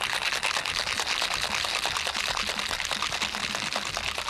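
Ice cubes rattling inside a metal two-piece cocktail shaker being shaken hard, a fast, unbroken clatter of knocks.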